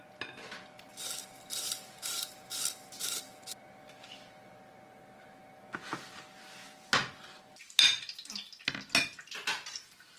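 Tableware being handled while a meal is served: a run of soft scraping strokes, then several sharp clinks and knocks of dishes and utensils being set down.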